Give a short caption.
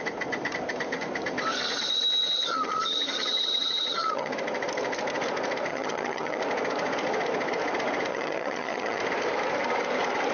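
A 1-inch-scale 0-4-0 live-steam switcher running along the track with a steady, rapid clatter.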